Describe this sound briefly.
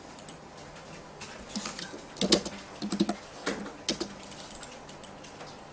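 Computer keyboard typing.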